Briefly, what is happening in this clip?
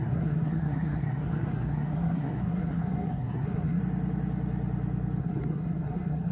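Old coach bus engine running steadily at low speed.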